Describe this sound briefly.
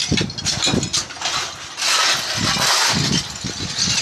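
Shovels and a rake scraping over pavement while broken tile and rubble fragments clatter and clink as they are gathered up, in a string of irregular scrapes and crashes.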